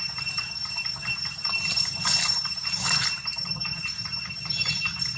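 Soft irregular clicks and a couple of brief fur rustles as a long-tailed macaque grooms another macaque's head, over a steady high-pitched whine.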